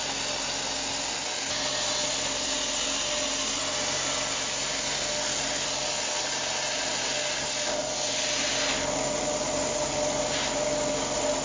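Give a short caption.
R-Tech CNC plasma cutter cutting 3 mm steel plate: a loud, steady hiss from the plasma arc and its air.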